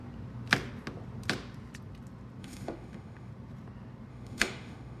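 Kitchen knife slicing serrano chilies on a plastic cutting board: three sharp, separate knocks of the blade hitting the board, about a second or more apart, with a fainter one in between.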